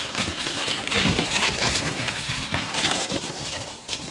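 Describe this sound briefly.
Footsteps crunching through snow at a walking pace, a quick run of crisp crunches.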